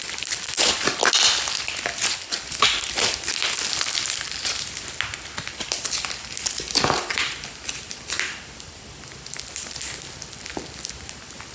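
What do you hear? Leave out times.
Hands squeezing, stretching and pressing a large glittery slime with foam beads in it, making irregular sticky crackles and little pops.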